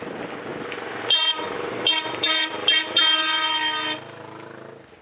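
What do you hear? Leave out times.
Wolo Big Boy Max electric air horn on a Yamaha R3 sport bike sounding in a sound test.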